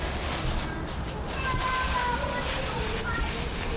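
Thin plastic bag crinkling and rustling as it is stretched over a bowl of batter, with irregular crackles throughout.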